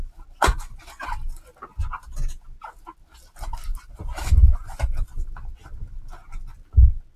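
Cardboard trading-card box being opened by hand: quiet scattered rustles, scrapes and clicks of the flaps and inner box, with a few soft thumps.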